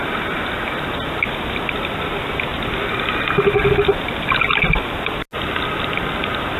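Underwater ambience picked up by a submerged camera: a faint steady hiss with scattered small clicks and crackles. About three and a half to four and a half seconds in, a few louder knocks and swishes come from the swimmer's arms and fin moving close to the camera, and the sound cuts out for a moment just after.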